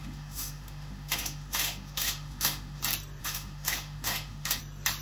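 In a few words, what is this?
pepper mill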